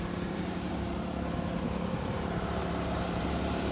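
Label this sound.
air compressor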